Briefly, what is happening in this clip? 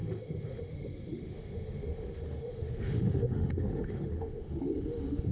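Muffled underwater rumble picked up through a diving camera's housing, with a few faint clicks scattered through it.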